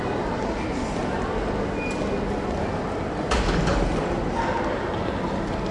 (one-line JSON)
{"title": "rue pietonne saint ferreol marseille", "description": "enregistré sur nagra ares bb le 07 fevrier 2010", "latitude": "43.30", "longitude": "5.38", "altitude": "20", "timezone": "Europe/Berlin"}